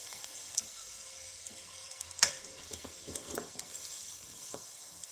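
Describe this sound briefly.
Caramelized sugar and milk bubbling and sizzling faintly in a pan while a silicone spatula stirs and scrapes through it.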